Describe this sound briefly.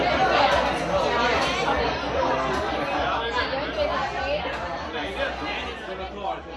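Many people talking at once in a large room, a steady hubbub of overlapping conversation with no single voice standing out.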